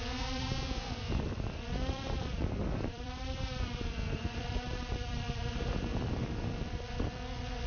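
Walkera Tali H500 hexacopter's motors and propellers whining steadily in several tones over a low rumble of rotor wash. The pitch dips and rises about two to three seconds in as the drone climbs away, then holds steady.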